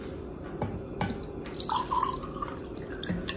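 Water poured from a bottle into a ceramic mug: a faint trickle and dripping, with a few light knocks.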